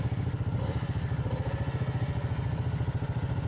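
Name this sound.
engine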